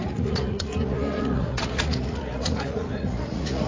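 Casino chips clicking against one another as they are picked up and stacked by hand, a series of short sharp clicks, over a background of voices.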